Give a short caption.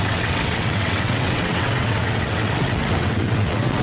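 A motorcycle being ridden: the engine running steadily under a constant rush of wind and road noise on the microphone.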